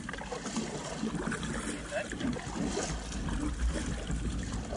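Kayak paddle strokes, the blades dipping and pulling through the water with irregular splashes, over a steady low rumble of wind on the microphone.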